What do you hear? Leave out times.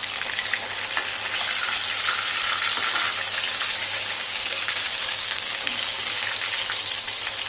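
Rohu fish steaks deep-frying in hot oil in a kadhai: a steady sizzle full of small crackles and pops.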